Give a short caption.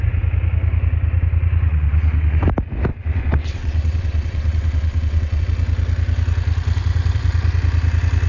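BMW F850 GSA's parallel-twin engine idling steadily in neutral, just after being started.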